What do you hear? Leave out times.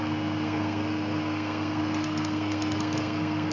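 Steady hum and hiss of a computer fan.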